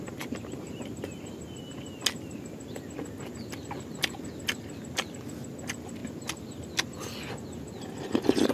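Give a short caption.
Close-up eating sounds: chewing with wet mouth clicks and lip smacks, a dozen or more sharp ticks spread irregularly.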